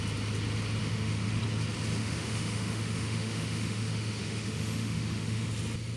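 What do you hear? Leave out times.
Case IH 1056 XL tractor's six-cylinder diesel engine pulling a John Deere 360 pull-type combine while it threshes, running steadily together with the combine's threshing machinery.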